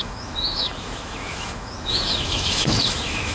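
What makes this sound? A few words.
hand slap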